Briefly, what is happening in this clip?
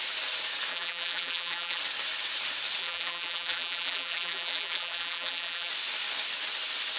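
A heated metal ball sizzling steadily as it melts its way down into a block of butter.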